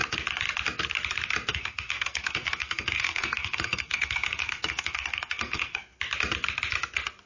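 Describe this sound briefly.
Fast, continuous typing on an F68 custom mechanical keyboard fitted with stock MMD Panda switches and OEM-profile PBT doubleshot keycaps: a dense run of loud key clacks, made poppy by a tape mod.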